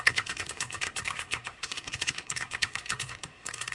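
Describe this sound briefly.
Typing on a mechanical keyboard with round, typewriter-style keycaps and blue-stemmed switches.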